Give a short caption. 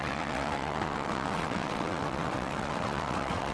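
Road traffic on a bridge.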